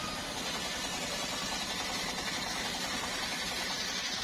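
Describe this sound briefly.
Homemade circular sawmill running under load as a log is fed through its large blade: the engine runs steadily while the blade rips the wood. The high part of the cutting sound comes and goes a few times as the cut changes.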